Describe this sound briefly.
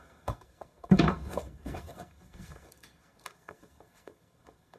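Plastic door trim panel being turned over and set down.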